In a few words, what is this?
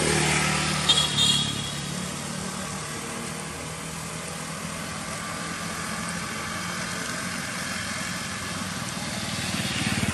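motorcycle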